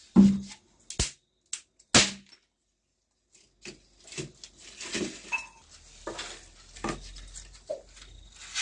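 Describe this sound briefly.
Dry sticks and brushwood being handled and laid in a clay hearth: bursts of rustling and crackling.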